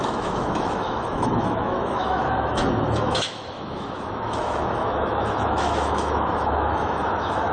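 Tennis rally on a clay court: racket strikes on the ball about every second and a quarter, over a steady hiss of outdoor city background noise.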